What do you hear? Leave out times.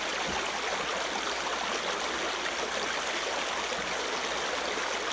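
Forest creek water trickling, a steady, even rush with no breaks.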